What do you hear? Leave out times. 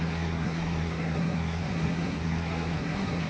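Cessna 152's Lycoming four-cylinder piston engine and propeller, heard from inside the cabin as a loud, steady drone with no change in pitch during a low pass along the runway.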